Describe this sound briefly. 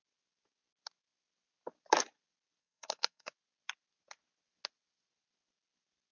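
Small plastic packet of grated cheese being torn open and handled.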